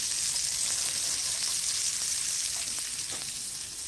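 Fish fillet sizzling as it fries in hot oil in a nonstick frying pan: a steady hiss that eases slightly near the end.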